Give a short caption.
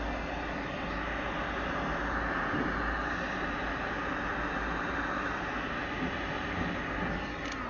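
Electric heat gun running, shrinking heat-shrink tubing over soldered wire joints.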